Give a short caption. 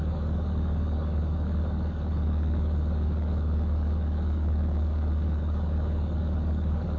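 Piston engine and propeller of a Bushby Mustang II light aircraft running steadily in flight, heard from inside the cockpit as a loud, deep, unbroken hum.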